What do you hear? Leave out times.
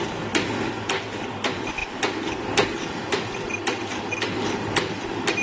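Flat face-mask making machine running at slow speed.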